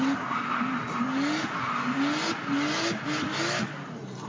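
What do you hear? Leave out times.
Toyota Chaser JZX100 drift car's engine heard from inside the cabin while drifting.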